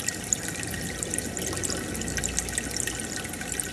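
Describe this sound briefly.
Aquarium air bubbler and filter: a steady stream of air bubbles rising through the tank water and bursting at the surface, making a continuous trickling, fizzing bubble sound.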